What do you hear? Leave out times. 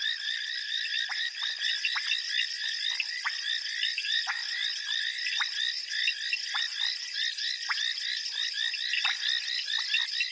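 A dense night chorus of frogs calling at a pond: many rapid, overlapping high-pitched calls.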